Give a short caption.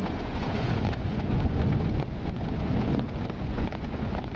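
Heavy rain pouring onto flooded pavement and parked cars, a steady dense hiss.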